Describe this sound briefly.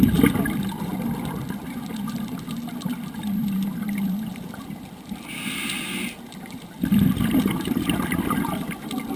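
Underwater scuba breathing through a regulator, recorded through a sealed dive housing.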